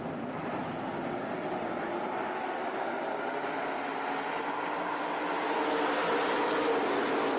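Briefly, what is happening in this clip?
A field of stock cars racing on a dirt oval, many engines running at once.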